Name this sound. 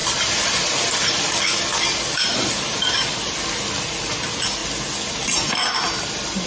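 frying food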